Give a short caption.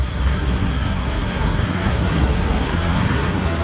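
Road traffic noise.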